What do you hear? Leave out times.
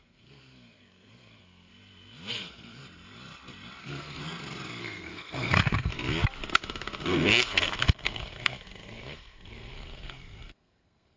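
Dirt bike engines coming up the trail and revving hard as a rider passes close by.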